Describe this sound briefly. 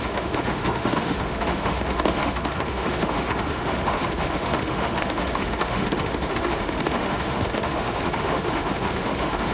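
Rain falling on a car window, heard from inside the car: a steady hiss of rain with many small drop ticks on the glass.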